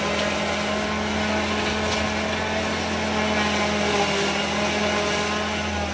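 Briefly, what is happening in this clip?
Fiat 666 diesel tractor engine running steadily under load, driving a Mengele maize forage harvester whose chopper and blower add a rushing hiss.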